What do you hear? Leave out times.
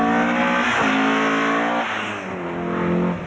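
Opel Kadett C slalom race car engine revving hard.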